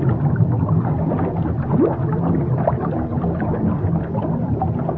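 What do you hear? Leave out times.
Underwater ambience: soft water sound with a few sharp clicks.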